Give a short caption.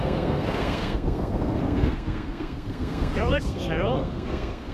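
Strong wind buffeting the microphone of a camera carried down a snowboard run, with surges of a snowboard's base and edges scraping over packed snow.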